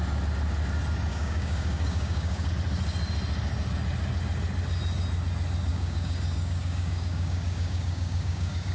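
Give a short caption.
Norfolk Southern diesel locomotives passing close by with a deep, pulsing engine rumble.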